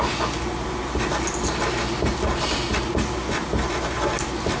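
Pen writing on a paper worksheet: faint, irregular scratching and light taps of the pen tip as a line of handwriting is written.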